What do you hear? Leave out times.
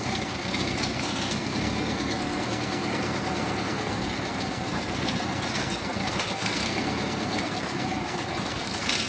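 Mobile Dimension sawmill's engine idling steadily, a continuous drone with a slightly wavering tone in it.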